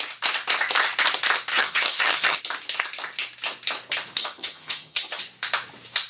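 Small audience applauding by hand, the clapping dense at first and thinning out toward the end.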